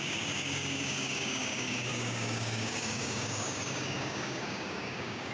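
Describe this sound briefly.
Formations of twin-engine propeller aircraft flying low overhead, their engines and propellers droning loudly, the pitch sliding as they pass.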